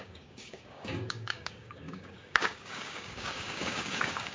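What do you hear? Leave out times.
Plastic bubble-wrap bag crinkling and rustling as it is pulled and handled.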